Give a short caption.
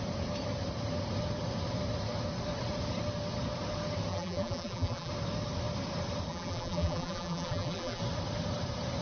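Steady cabin noise of a jet airliner in flight, heard from inside the cabin: an even rush of engine and airflow noise with a constant mid-pitched hum running through it.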